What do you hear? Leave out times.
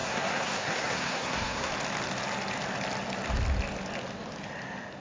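Steady background noise of a large hall picked up through a public-address microphone.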